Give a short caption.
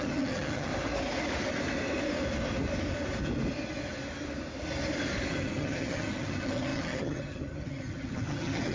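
Intermodal freight train cars rolling past, a steady rumble of steel wheels on the rails.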